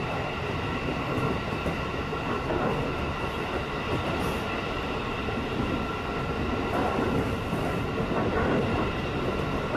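Inside a JR East Shin'etsu Line electric train running at speed: the steady rumble of the car on the rails, with a few thin, steady, high tones running through it.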